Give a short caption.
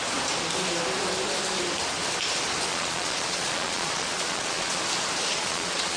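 Steady, gentle rain falling, with the fine patter of many individual drops striking the surface.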